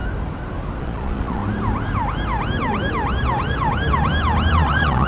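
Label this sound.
siren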